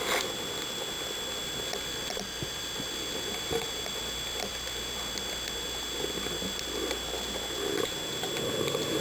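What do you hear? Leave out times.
Underwater sound heard through a dive camera's housing: scattered crackling clicks over a steady hiss, with muffled rushes of divers' breathing and exhaust bubbles now and then.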